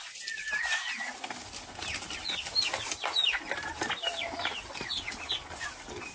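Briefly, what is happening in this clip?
A flock of chickens clucking and calling with short, falling notes while they feed, with light pecking clicks.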